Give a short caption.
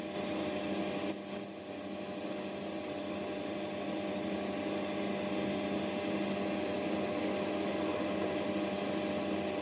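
Boxford metal lathe running steadily with a constant motor and gear hum while a boring tool cuts out the centre of a brass £1 coin held in a collet.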